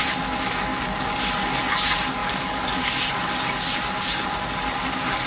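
Chicken wings sizzling in a sticky sauce in a nonstick pan while a slotted spatula stirs and turns them, giving repeated wet scraping and squelching strokes.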